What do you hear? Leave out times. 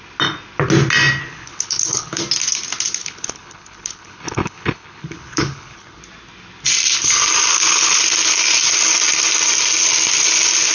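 Tomato slices frying in hot oil in a pan.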